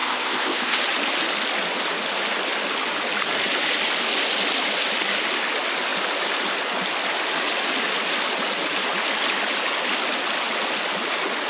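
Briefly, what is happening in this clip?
River water flowing and breaking over rocks in a shallow run, a steady even rush with no change throughout.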